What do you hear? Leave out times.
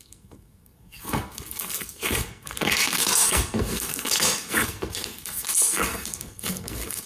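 Hands squeezing, poking and stretching a large blob of glossy slime mixed with clay, making rapid trains of small wet clicks and pops in bursts.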